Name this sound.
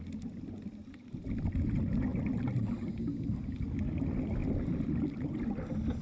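scuba bubbles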